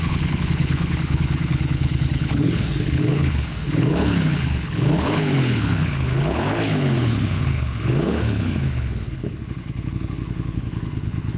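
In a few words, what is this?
motorcycle engine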